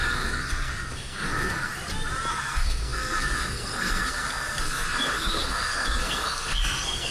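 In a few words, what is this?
bird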